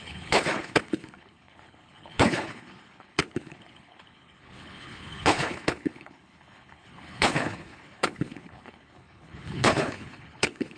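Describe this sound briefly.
A 500-shot aerial firework cake firing.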